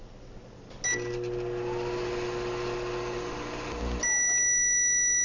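Microwave oven starting with a short beep, then running with a steady hum. About three seconds later the hum stops and a long beep sounds, the signal that the heating cycle has ended.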